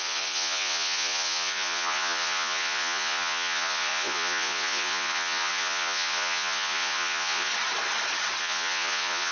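Steady hiss of water with scattered faint drips. The hiss drops a little about one and a half seconds in.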